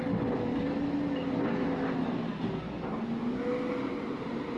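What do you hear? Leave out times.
JCB tracked excavator working: the diesel engine and hydraulics run steadily, the engine note rising and falling with the load, with sharp knocks as the bucket digs into rubble.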